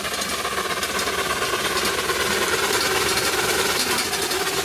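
4-inch scale Fowler BB1 live-steam ploughing engine running while driven along, a rapid, even mechanical beat that carries on steadily.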